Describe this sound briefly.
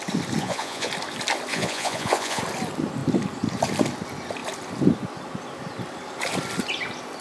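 A hooked black bass splashing and thrashing at the surface of the water as it is played in toward the shore.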